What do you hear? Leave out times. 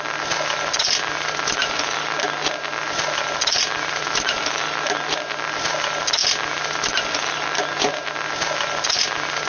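Homemade wooden-stick drawing machine running on a small electric motor.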